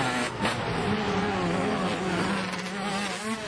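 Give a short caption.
Dirt bike engine revving up and down.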